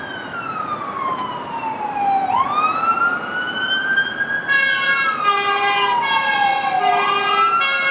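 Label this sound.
fire engine siren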